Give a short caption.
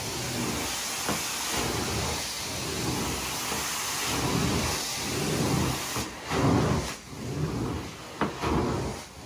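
Carpet extractor wand sucking water out of carpet.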